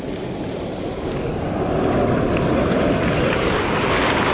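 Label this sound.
wind and surf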